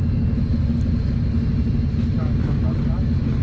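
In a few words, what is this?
ATV engine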